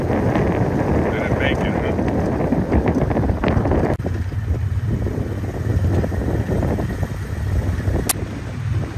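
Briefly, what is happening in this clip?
A vehicle engine running steadily at low revs.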